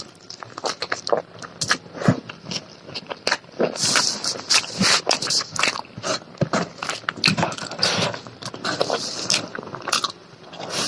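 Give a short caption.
Close-miked chewing of a mouthful of chicken curry and rice, with wet smacking and many short clicks.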